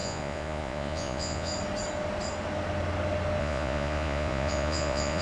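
Diesel locomotive hauling a passenger train as it approaches slowly, its engine rumble growing louder about a second in, over a steady whine. Short runs of high chirps come and go.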